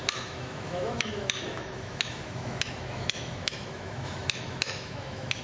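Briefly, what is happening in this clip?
Hammer striking a steel punch held against a Massey Ferguson tractor engine block.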